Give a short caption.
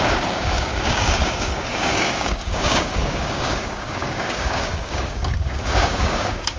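Chickens clucking.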